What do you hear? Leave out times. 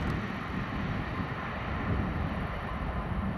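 Boeing 747-400 freighter's four jet engines as it lands and rolls out close by.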